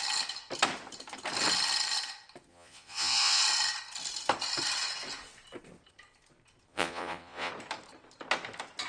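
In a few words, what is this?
ratchet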